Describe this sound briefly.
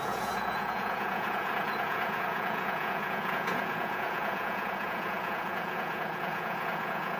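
Steady mechanical drone of machinery running, with a constant hum.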